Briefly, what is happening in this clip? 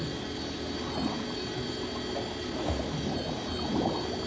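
Sea water sloshing and lapping against a small fishing boat's hull in an uneven churn, with a faint steady high whine underneath.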